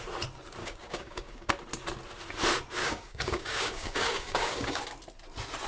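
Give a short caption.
Plastic shrink-wrap crinkling and tearing as it is pulled off a cardboard kit box, with the cardboard end flap being opened and many small rustles and clicks of handling.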